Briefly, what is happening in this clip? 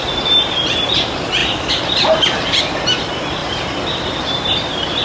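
Outdoor dawn-or-dusk ambience over forested hills.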